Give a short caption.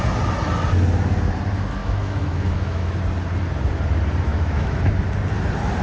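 Road traffic and running truck and fire-engine engines at a roadside, a steady low rumble.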